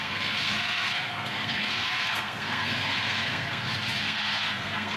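Gas-fired mini peanut drum roaster running while roasting peanuts, with a low hum under a rushing noise that swells and fades about once a second as the drum turns.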